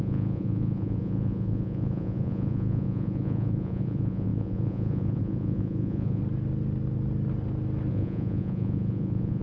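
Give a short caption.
Motorcycle engine running under way at a steady speed.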